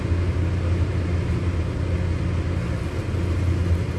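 A steady low machine hum with a faint hiss over it.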